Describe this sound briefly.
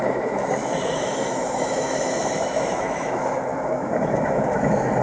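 Underwater recording of a scuba diver's breathing.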